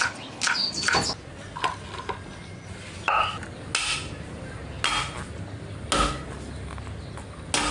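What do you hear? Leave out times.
Meat cleaver chopping on a wooden chopping block: sharp single chops spaced irregularly.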